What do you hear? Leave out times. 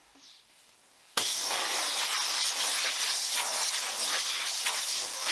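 Compressed-air blow gun on a shop air compressor hose, blowing water off a washed RC truck chassis.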